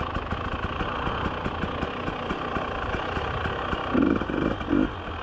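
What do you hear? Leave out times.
300 cc two-stroke TPI enduro motorcycle ridden slowly on a technical trail.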